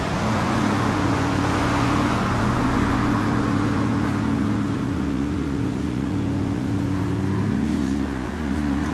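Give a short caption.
1988 Honda CBR250R Hurricane's 250 cc four-cylinder gear-driven-cam engine running at a steady idle through a Daishin Racing aftermarket exhaust.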